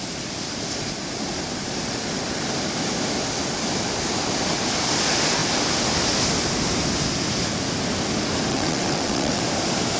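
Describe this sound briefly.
Ocean surf breaking and washing up a sandy beach, a steady rush.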